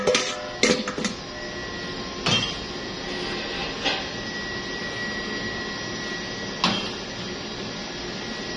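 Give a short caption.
Clinks and knocks of utensils and ingredients handled against a stainless steel mixing bowl.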